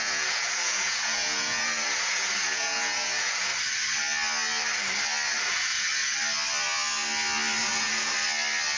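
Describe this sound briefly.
Cordless electric hair clippers buzzing steadily as they cut hair close to the scalp. The tone wavers as the blades move through the hair.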